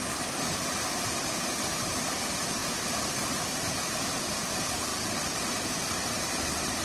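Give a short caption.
Narrow waterfall pouring over a rock ledge into a pool, a steady rush of falling and splashing water.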